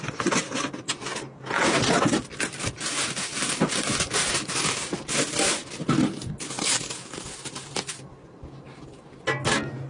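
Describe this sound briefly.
Cardboard box and packaging being opened and handled, with scattered rustles and knocks.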